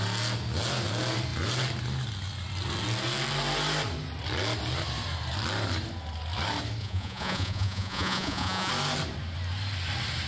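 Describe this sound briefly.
A monster truck's engine revving hard again and again, its pitch rising and falling as the truck jumps over a row of crushed cars. Several sharp bangs stand out from it.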